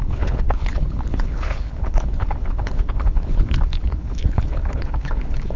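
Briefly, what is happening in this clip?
Close-miked mukbang eating sounds: wet chewing and mouth smacking as handfuls of rice and chicken are eaten, a quick run of clicks, sped up to double speed. Under it runs a steady low hum.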